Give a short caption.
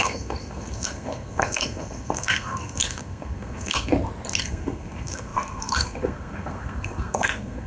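Close-miked biting and chewing of a thick, hard white clay (slate) bar.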